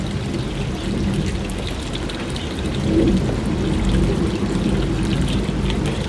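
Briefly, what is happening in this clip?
Garden watercourse trickling and pouring steadily over stones, with a common blackbird splashing lightly as it bathes in the shallow water.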